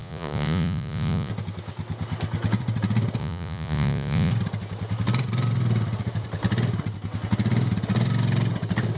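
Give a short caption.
ATV engine running under way, a steady low engine note with frequent knocks and rattles from the machine.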